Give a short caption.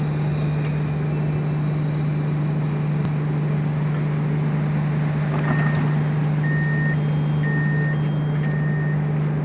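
Modernised diesel passenger train standing at a platform with its engine running, a loud steady low hum.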